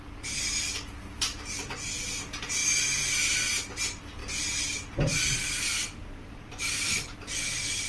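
G-Matronix R90+ autorefractometer's internal motors whirring in a series of short bursts, half a second to a second and a half each, as the machine aligns on the eye and takes a reading. There is a single low knock partway through.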